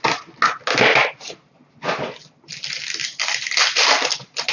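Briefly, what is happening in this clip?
Trading card packs being handled and opened by hand.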